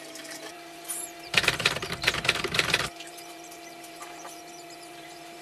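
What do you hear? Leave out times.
Dishes being washed at a kitchen sink.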